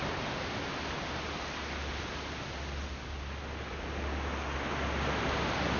Laomei, Shimen, New Taipei City - The sound of the waves